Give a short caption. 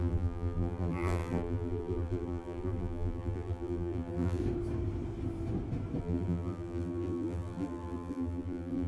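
JR East 205 series electric train running, heard from inside the car: steady wheel and track rumble with a motor hum that falls slowly in pitch as the train slows, and a couple of sharp knocks from the track.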